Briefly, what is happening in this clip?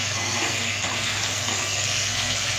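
Wheat-flour pasta and vegetables sizzling in a hot kadhai as a steel ladle stirs and turns them. A few sharp clinks of the ladle against the pan ring out.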